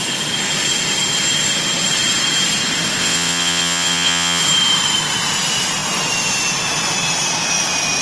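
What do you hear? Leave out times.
F/A-18 Hornet jet noise on a carrier flight deck.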